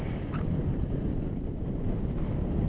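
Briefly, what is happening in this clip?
Wind rushing over the camera microphone in tandem paraglider flight: a loud, steady low rumble.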